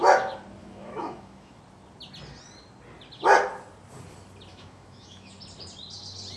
Albany, Carmel ave. - barking dog and birds - Albany, Carmel ave.
my old neighbours would leave their dog to go insane inside his cage for hours, poor animal, apparently things are better now, but I left, I didn't like Albany at all.... most annoying sounds - part 3.